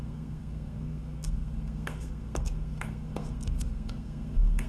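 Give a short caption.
Computer keyboard and mouse clicking at irregular intervals.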